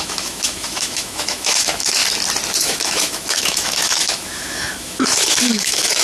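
Packaging crinkling and rustling in irregular bursts as a gift item is unwrapped by hand.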